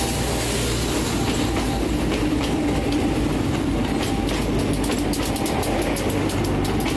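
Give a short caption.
Local passenger train's carriages passing close by.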